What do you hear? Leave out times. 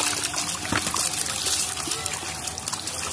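Shallow pond water splashing and trickling as tilapia flap in a seine net drawn to the bank.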